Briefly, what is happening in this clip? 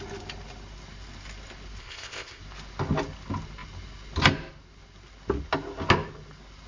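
Kitchen clatter: irregular knocks and clinks of utensils and crockery over a pan of pasta boiling on the hob.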